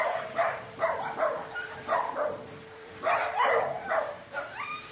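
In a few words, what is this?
dog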